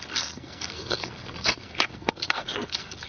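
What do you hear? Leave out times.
A person eating noisily close to the microphone: wet smacking, chewing and sucking at roasted turtle meat, heard as many quick, irregular clicks and short hisses.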